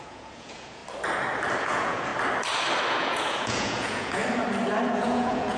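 Table tennis ball being struck with sharp pings during a rally. About a second in, a loud noisy din rises and lingers in the echoing hall, with a voice near the end as the point finishes.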